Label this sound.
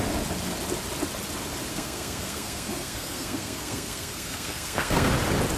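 rain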